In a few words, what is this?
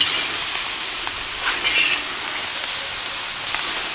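cauldron cooking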